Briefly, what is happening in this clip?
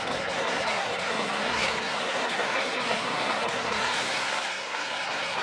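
Boiling, steaming hot spring churning.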